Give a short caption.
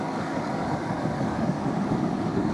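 British Rail Class 150 Sprinter diesel multiple unit pulling away under power: its underfloor diesel engines run steadily.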